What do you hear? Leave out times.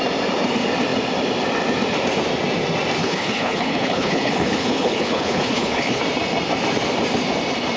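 Container freight wagons of a JR Freight train rolling past at speed, a steady clatter of wheels on the rails with regular clicks over the rail joints.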